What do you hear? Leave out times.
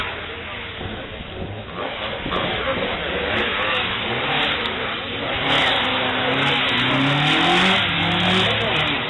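Classic Ford Escort drift cars running hard round a kart track, their engines revving up and down again and again, with tyres squealing and skidding at times.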